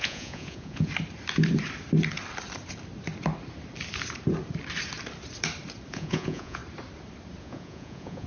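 Tarot cards being gathered up from a spread on a soft cloth: faint, scattered clicks and rustles as the cards slide over one another and are stacked.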